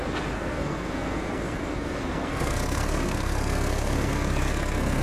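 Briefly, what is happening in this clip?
Solis 6024 tractor's diesel engine running as the tractor drives and works its front loader.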